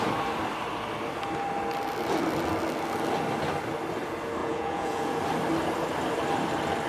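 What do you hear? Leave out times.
A KA Bandara YIA airport-line multiple-unit passenger train passing at close range, a steady rumble of wheels on the rails, with short high-pitched tones sounding on and off.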